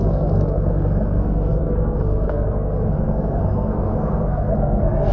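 Steady low rumble with a faint hum. A little before the end comes a sudden rush of brighter noise as the spinning rod is swept up to set the hook on a fish.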